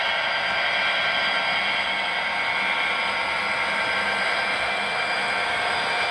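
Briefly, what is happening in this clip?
HO scale model freight train running: a steady whirring hiss with a few steady high whining tones, from the locomotive's motor and the cars' wheels rolling on the track.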